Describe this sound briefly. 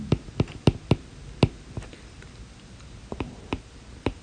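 Stylus tip tapping on a tablet's glass screen during handwriting.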